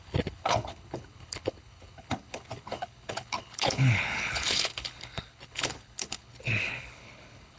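Scattered metal clicks and small rattles of pliers and engine parts being handled, with a cluster of louder knocks about halfway through.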